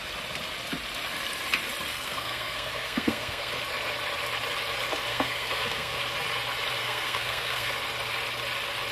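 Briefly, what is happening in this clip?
Breaded chicken fillets deep-frying in hot oil in an electric deep fryer: a steady sizzle. A few short sharp clicks of metal tongs come through.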